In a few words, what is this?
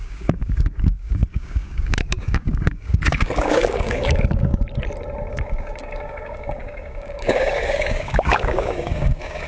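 underwater water noise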